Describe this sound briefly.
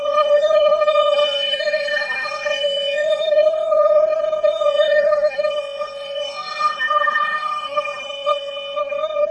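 American Signal RM-130 rotating electromechanical tornado siren sounding a steady tone on a test. The tone holds one pitch while its loudness swells and fades as the horn turns toward and away.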